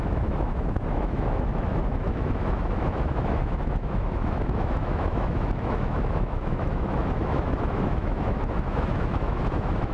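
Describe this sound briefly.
Steady rush of wind on a GoPro's microphone as it rides on a moving vehicle, with road and engine noise mixed in underneath.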